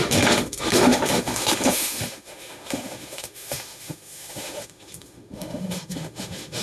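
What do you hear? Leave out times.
Rustling, rubbing and scraping as a mailed package is opened and handled by hand.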